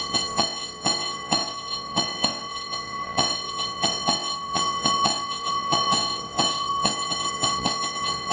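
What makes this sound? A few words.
cable car bell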